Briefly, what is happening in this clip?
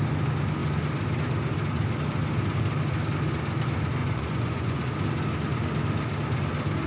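Preet 987 combine harvester running under load while harvesting wheat, heard from the operator's seat: a loud, steady engine and machinery drone with a constant high whine through it.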